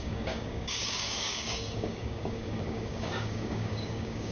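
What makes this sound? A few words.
freight train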